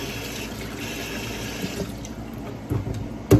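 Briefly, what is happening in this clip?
A kitchen knife chopping through ears of corn on a wooden cutting board: a run of sharp, uneven knocks. Before and after the chopping, water runs from a kitchen tap.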